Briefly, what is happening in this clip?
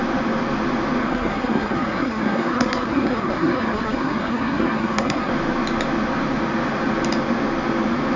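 Computer mouse clicking.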